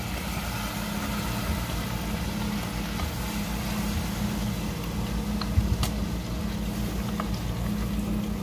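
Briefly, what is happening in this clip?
Boiled spinach sizzling steadily in hot oil and spices in a cooking pot, with a few light knocks of a silicone spatula stirring it, over a low steady hum.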